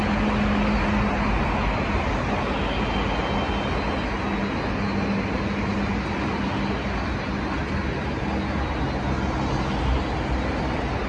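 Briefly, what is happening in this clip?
Steady urban road-traffic noise with low engine hum from passing vehicles.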